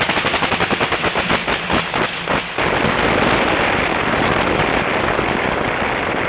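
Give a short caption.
Wind and propeller noise heard from a camera riding on a radio-controlled Super Cub model plane, a loud steady rush full of rapid rattling clicks as the plane comes in to land.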